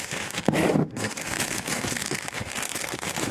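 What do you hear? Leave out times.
Clear plastic parts bag crinkling and rustling close to the microphone as hands handle it and reach inside.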